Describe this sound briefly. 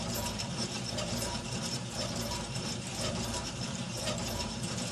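Meccano model of a twin-cylinder steam engine running: a steady mechanical whirr with a regular clatter of its metal parts, gears and linkages.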